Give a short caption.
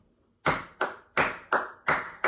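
Hand clapping in rhythm patterns: three spaced claps.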